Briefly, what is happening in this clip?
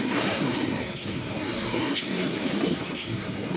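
JR 203-series electric commuter train passing close by at steady speed.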